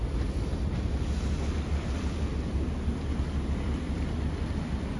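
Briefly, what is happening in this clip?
Large passenger ferry passing close by through broken sea ice: a steady deep rumble from the ship, with wind buffeting the microphone.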